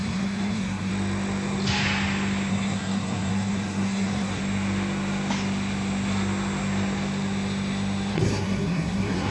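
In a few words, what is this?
machinery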